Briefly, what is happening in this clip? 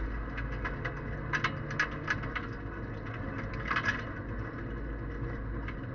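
Inside a Toyota Aygo 1.0 rally car at speed on gravel: the three-cylinder engine runs hard as a steady low drone, while loose stones and gravel crackle, click and rattle against the underside and wheel arches.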